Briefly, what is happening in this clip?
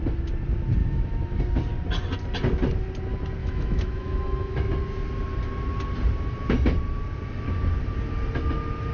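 Hankyu 7000-series electric train accelerating, heard from on board: its motor whine climbs slowly in pitch as it gathers speed, over a steady running rumble with scattered clicks from the wheels on rail joints.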